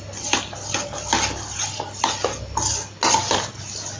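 Metal spoon stirring gram flour into thinned curd in a steel bowl, clinking against the bowl's side about once a second, the loudest clink about three seconds in.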